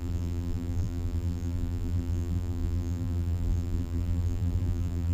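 Outdoor ambience: a short high chirp repeats about every two-thirds of a second over a steady low rumble and a faint hum.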